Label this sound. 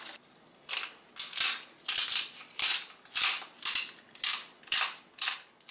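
spice grinder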